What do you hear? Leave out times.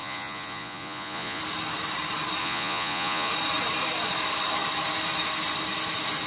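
Band saw running and ripping a long teak plank as it is fed through by hand.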